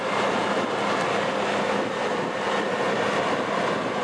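Golf cart driving along a paved road: the steady running noise of the moving cart.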